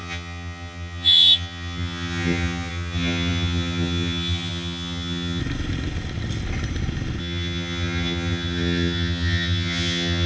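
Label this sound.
dirt bike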